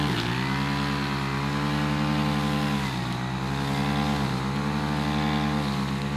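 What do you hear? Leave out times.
Gas string trimmer running at high speed.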